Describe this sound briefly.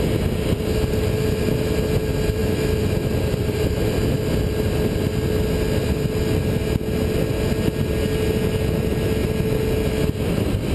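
Motorcycle cruising at steady highway speed.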